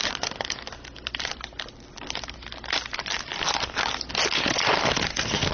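Crinkling and tearing of a trading card pack's wrapper being opened, a run of irregular crackles that is loudest about four and a half seconds in.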